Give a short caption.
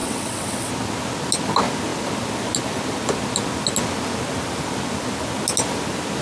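Sparse computer mouse clicks over near silence: about a dozen short, sharp clicks at irregular intervals, a few in quick pairs, as vertices are selected and moved in Blender.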